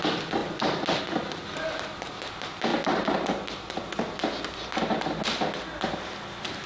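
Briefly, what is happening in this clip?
Hands slapping and tapping a bare arm in a massage.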